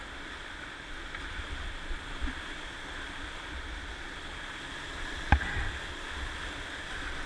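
Whitewater rapid rushing steadily around a kayak running down through it, with a low rumble. A single sharp knock comes about halfway, and a short, loud, low sound falling in pitch comes near the end.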